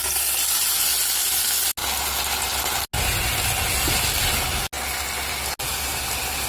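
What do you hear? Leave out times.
Chopped chicken thigh frying in oil in a pan, a steady sizzle heard in several short clips joined by abrupt cuts.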